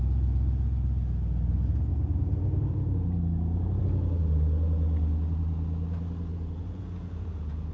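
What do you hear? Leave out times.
Off-road 4x4 vehicle engine running at trail speed under changing load.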